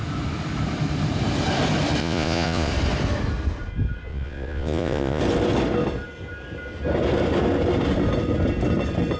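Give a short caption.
A string of Australian trains passing one after another, cut abruptly from one to the next.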